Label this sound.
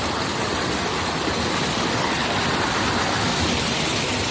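waterfall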